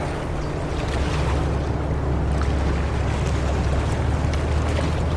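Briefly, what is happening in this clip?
River water washing against the shore in repeated surges, over the steady low drone of ships' engines.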